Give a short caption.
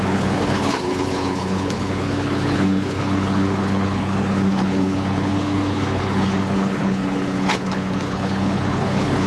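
Husqvarna YTH22V46 lawn tractor's 22 hp V-twin engine running steadily at mowing speed while the mower deck cuts through tall grass and brush.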